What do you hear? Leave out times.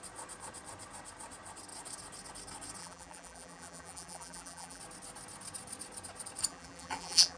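A cotton bud rubbing quickly back and forth over a Matchbox model car's clear plastic window glazing: rapid short scratchy strokes with brief pauses.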